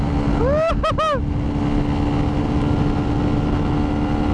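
Bajaj Pulsar motorcycle running flat out at high speed: a steady engine note under heavy wind rush. A short rising-and-falling vocal whoop comes about a second in.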